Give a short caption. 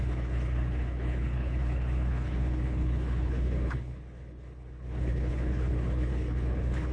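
A large engine idling with a steady, low drone.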